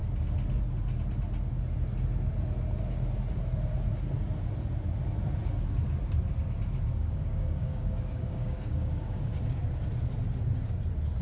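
Steady low rumble of a moving road vehicle, heard from inside its cabin, with faint wavering engine tones over it. There is a brief click near the end.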